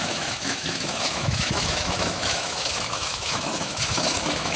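Water from an open garden hose splashing onto broad taro leaves and soil: a steady spatter, with a few soft knocks about one and a half seconds in.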